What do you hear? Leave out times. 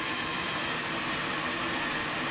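Dyna King R7 robot vacuum running, a steady hiss of its suction fan and brushes as it moves across a hard floor.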